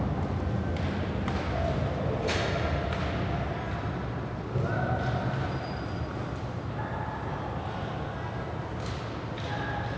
Bei den St. Pauli-Landungsbrücken, Hamburg, Deutschland - St. Pauli Elbe Tunnel, entrance area
Old Elbe Tunnel or St. Pauli Elbe Tunnel (German: Alter Elbtunnel colloquially or St. Pauli Elbtunnel officially) which opened in 1911, is a pedestrian and vehicle tunnel in Hamburg. The 426 m (1,398 ft) long tunnel was a technical sensation; 24 m (80 ft) beneath the surface, two 6 m (20 ft) diameter tubes connect central Hamburg with the docks and shipyards on the south side of the river Elbe. This was a big improvement for tens of thousands of workers in one of the busiest harbors in the world.
(Sony PCM D50, Primo EM272)